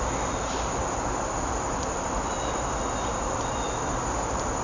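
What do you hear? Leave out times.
Steady high-pitched trill of background insects, an unbroken chorus.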